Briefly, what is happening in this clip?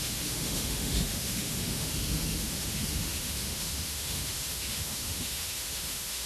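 Recorded rain-and-thunder nature soundtrack.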